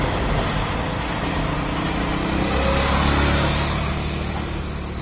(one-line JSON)
{"title": "Ln., Xinnong St., Yangmei Dist. - near the railroad tracks", "date": "2017-08-11 17:41:00", "description": "Birds sound, train runs through, Traffic sound, The plane flew through, Near the railroad tracks, Binaural recordings, Zoom H2n MS+XY", "latitude": "24.91", "longitude": "121.16", "altitude": "162", "timezone": "Asia/Taipei"}